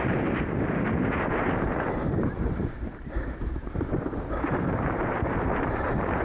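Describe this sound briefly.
Bicycle riding along a rough tarmac path: tyre noise and an uneven rushing, with a rapid, irregular rattle of the bike over the bumps.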